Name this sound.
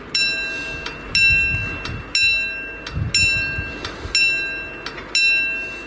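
level crossing bell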